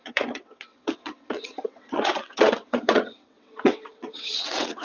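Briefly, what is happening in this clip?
Kitchen handling noises: a wooden spoon scraping and stirring in a pot of thick bisque, with scattered knocks and clatter.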